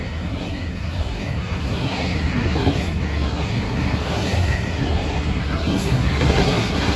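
Florida East Coast intermodal freight train's double-stack container well cars rolling past close by: a steady low rumble of steel wheels on the rails, swelling louder near the end.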